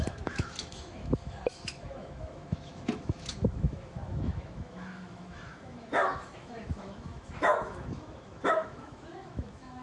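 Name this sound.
dog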